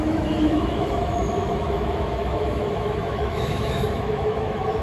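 Beijing Subway Line 8 train pulling into the station behind platform screen doors: a steady rumble of wheels on rail with several held whining tones.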